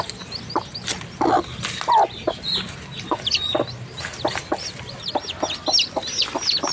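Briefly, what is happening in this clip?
Broody kampung hen clucking over and over in short, irregular calls while a hand reaches under her to take her newly hatched chicks, with the chicks cheeping in high thin notes.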